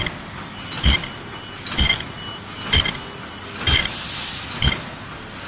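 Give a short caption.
Automatic non-woven D-cut bag making machine running.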